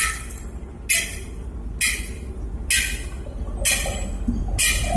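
Long-handled metal frying strainer stirring crispy battered tofu in hot oil in a large aluminium wok, scraping and knocking the pan about once a second, each stroke trailing off in a short sizzle. A low thud near the end.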